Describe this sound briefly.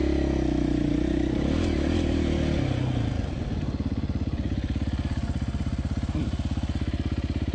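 Husqvarna 501's single-cylinder four-stroke engine being ridden off-road, the revs rising and falling with the throttle.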